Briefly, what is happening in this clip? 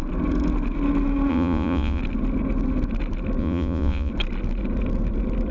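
Steady, loud wind buffeting on a handlebar-mounted camera's microphone mixed with bicycle tyres running on asphalt at speed downhill, with occasional small knocks from road bumps.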